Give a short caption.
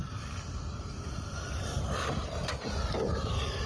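Small electric RC truck driving over grass and pavers: its motor whines and changes pitch with the throttle.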